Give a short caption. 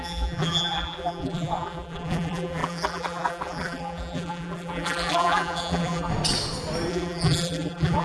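Basketball bouncing on a hardwood court, with short sharp knocks scattered through, among players' calls. Everything echoes in a large sports hall.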